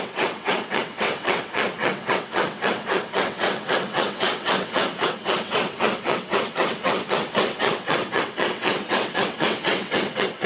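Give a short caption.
LMS 4F 0-6-0 steam locomotive working hard under load, its exhaust chuffing in a quick, even beat.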